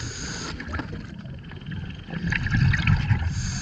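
Scuba diver breathing underwater through a regulator: a hiss of inhaled air near the start and again near the end, with exhaled bubbles gurgling in between.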